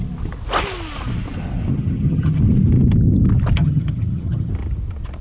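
Wind rumbling on the microphone out on a boat on open water, loudest about two and a half to three and a half seconds in. A steady low hum fades out about half a second in, and a short swish falling in pitch comes just after it.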